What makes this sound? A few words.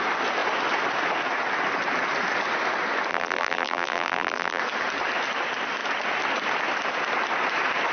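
applause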